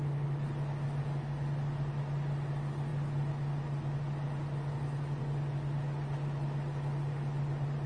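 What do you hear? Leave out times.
Steady low hum from the small electric motor of a rotating display turntable, over a light hiss. It stays even throughout.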